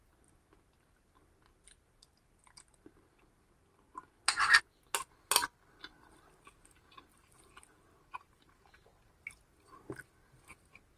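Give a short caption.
A person chewing kupat lengko, rice cake and tofu in peanut sauce, close to the microphone.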